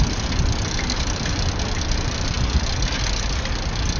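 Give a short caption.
Riding noise of a bicycle on a city street: a steady low rumble with rattling and a few sharp knocks.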